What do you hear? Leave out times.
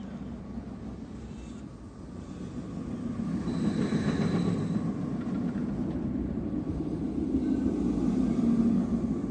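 Mandrill Mayhem roller coaster train, loaded with test dummies, running on its steel track during a test run.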